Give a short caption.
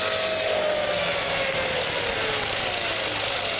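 Electric motors of a small RC model helicopter whining with a steady mechanical rush, the whine slowly falling in pitch as the motors and rotors slow down.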